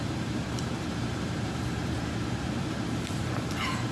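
A steady low rumble of background noise, with no change in level.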